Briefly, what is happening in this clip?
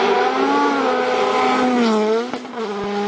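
Rally car engine revving hard at speed.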